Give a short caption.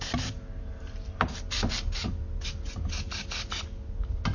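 WD-40 aerosol can sprayed in many short hissing bursts.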